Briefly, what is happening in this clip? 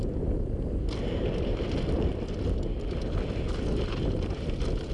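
Heavy wind buffeting on a mountain-bike camera's microphone during a fast descent, with the tyres crunching over dirt and gravel and the bike rattling over bumps.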